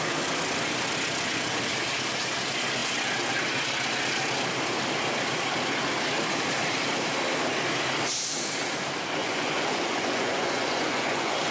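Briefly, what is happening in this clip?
A CC206 diesel-electric locomotive and its passenger coaches passing close by.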